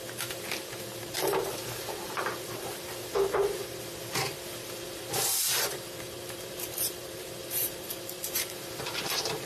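Small parts being handled on a wooden tabletop: a marker, neodymium ring magnets, steel washers and a long stainless screw. There are scattered light clicks and taps, and a short rub about five and a half seconds in, over a faint steady hum.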